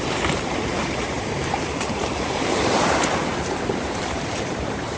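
Shallow surf washing in over the sand and around bare feet, a steady rush of water that swells about three seconds in.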